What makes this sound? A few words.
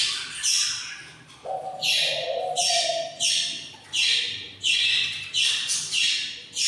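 budgie chicks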